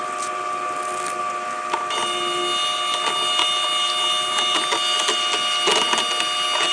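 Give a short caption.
Electric hand mixer running, its beaters whipping gelatin powder into water and raising foam, with frequent light clicks.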